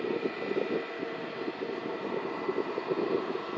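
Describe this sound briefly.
Jet airliner engines running on the ground as they warm up before taxiing, a steady whine with a few held high tones over a rushing noise.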